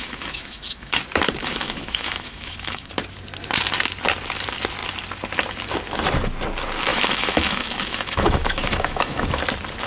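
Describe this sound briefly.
Blocks of gym chalk crunching and crumbling, a run of irregular crackles and sharp snaps.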